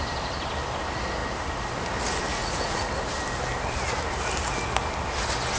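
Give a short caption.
Low steady rumble of a distant 2M62UM diesel locomotive hauling a freight train, with birds chirping briefly now and then.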